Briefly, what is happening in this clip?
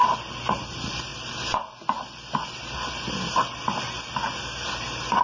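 Ground pork sausage sizzling as it browns in a frying pan on high heat.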